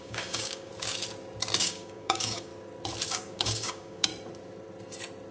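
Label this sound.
knife scraping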